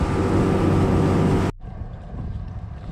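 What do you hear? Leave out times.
Yamaha 300 hp four-stroke outboard running at speed, mixed with wind buffeting the microphone and water rushing past the hull.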